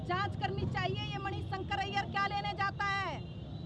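A woman speaking into reporters' microphones, her phrase ending with a falling pitch near the end. A steady low rumble sits underneath.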